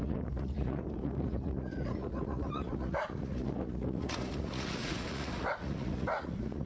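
A dog barking a few short times, around a splash about four and a half seconds in as the diving dog hits the pool water. Low wind rumble on the microphone throughout.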